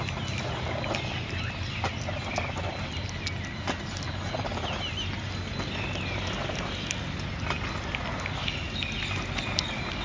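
A puppy eating soft food from a plastic bowl: irregular wet smacking and chewing clicks, a few a second, with the odd knock of its muzzle against the bowl. Faint bird chirps sit in the background.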